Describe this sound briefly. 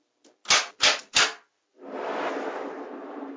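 Small metal magnetic balls clicking and snapping together in rapid runs of sharp clacks, with short pauses between runs.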